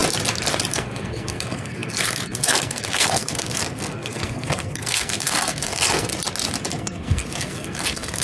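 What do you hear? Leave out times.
Plastic trading-card pack wrappers crinkling and being torn as packs are opened and cards handled, in irregular short bursts.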